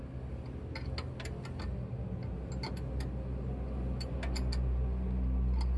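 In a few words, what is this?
drive belt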